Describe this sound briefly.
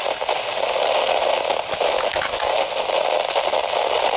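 Vintage portable radio static: a steady, thin hiss with frequent sharp crackles and pops scattered through it.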